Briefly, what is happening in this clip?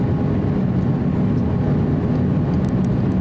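Cabin noise of an Airbus A350-900 climbing after takeoff, its Rolls-Royce Trent XWB turbofans heard through the fuselage at a window seat by the wing.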